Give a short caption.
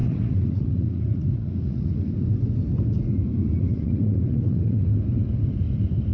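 Automatic car wash machinery heard from inside the car's cabin.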